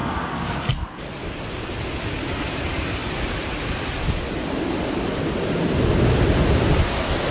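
Rushing noise of wind and handling on an action camera's microphone while hands work close to it, growing louder over the last few seconds. One sharp click about half a second in.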